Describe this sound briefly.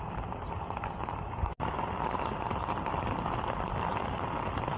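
Steady rain falling, a continuous hiss of drops.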